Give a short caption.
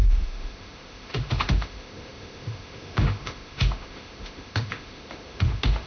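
Computer keyboard typing in irregular short runs of keystrokes, with pauses between the runs.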